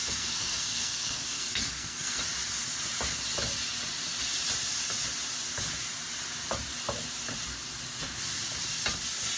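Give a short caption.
Sliced pork sizzling in a hot metal wok.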